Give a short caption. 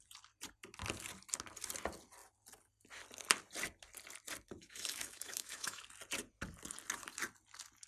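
Hands kneading and squeezing a large mass of beaded slime, giving irregular wet squelches and crackling clicks.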